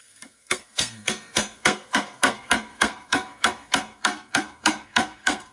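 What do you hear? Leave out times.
A screwdriver working at the glued-in copper field-coil windings of a large generator stator.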